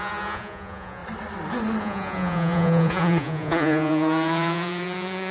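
Rally car engines at high revs passing close by on a stage, the pitch rising and then dropping with gear changes. The engine note changes abruptly about three and a half seconds in.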